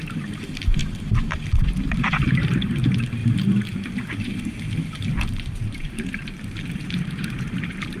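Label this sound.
scuba bubbles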